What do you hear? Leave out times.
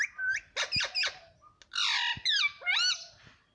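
Indian ringneck parakeet calling: a run of short chattering calls that bend up and down in pitch.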